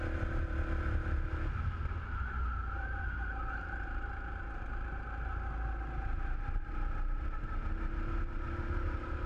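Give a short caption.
Sodi RX7 rental go-kart's single-cylinder four-stroke engine, heard from on board, pulling away and running hard around the track, its pitch rising and falling with throttle through the corners over a heavy low rumble.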